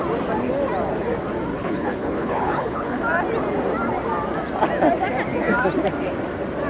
Oyonnax, France - Lac Genin (Oyonnax - Ain)
Lac Genin (Oyonnax - Ain)
Dernier week-end avant la rentrée scolaire
Le soleil joue avec les nuages, la température de l'eau est propice aux baignades
la situation topographique du lac (dans une cuvette) induit une lecture très claire du paysage sonore.
ZOOM F3 + Neuman KM184
Auvergne-Rhône-Alpes, France métropolitaine, France, August 2022